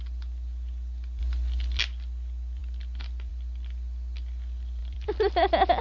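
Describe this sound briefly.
Plastic takeout packaging and a small plastic tteokbokki cutter being handled up close.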